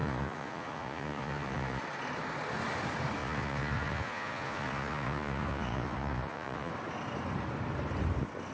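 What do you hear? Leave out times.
Classic cars' engines running as they drive past, mixed with street traffic noise.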